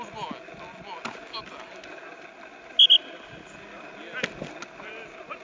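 Two short, loud blasts of a whistle about three seconds in, over scattered shouting of players, with a sharp knock a little after.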